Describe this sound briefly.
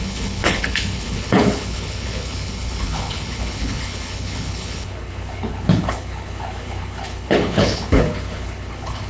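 Occasional sharp taps and knocks from a seasoning shaker and plastic food tubs handled on a countertop while flour is mixed by hand, over a steady low hum.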